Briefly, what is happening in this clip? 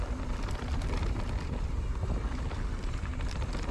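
Mountain bike descending a rough dirt trail: wind rushing over the microphone, tyres crunching over dirt and rocks, and the bike rattling over bumps.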